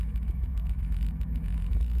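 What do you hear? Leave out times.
Jet ski running on open water, heard from a camera riding low on the moving craft: a loud, deep, muffled rumble of engine and rushing water.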